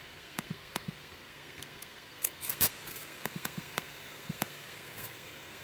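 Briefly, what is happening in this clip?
Computer mouse and keyboard clicks at irregular intervals while a number in the patch is edited.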